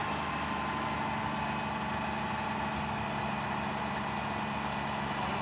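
Heavy diesel engine of a parked fire truck running steadily at a constant speed, an even drone with a steady higher whine over it.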